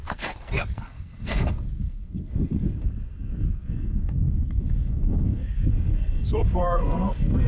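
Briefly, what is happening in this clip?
Wind buffeting the microphone on open lake ice, with footsteps crunching on the snowy ice surface.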